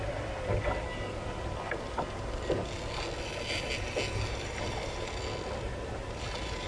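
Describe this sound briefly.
Water lapping against a fishing kayak's hull at sea, with wind rumbling on the microphone and a faint steady hum. Several light knocks of gear being handled.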